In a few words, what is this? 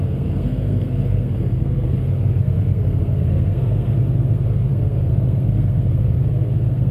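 truck engine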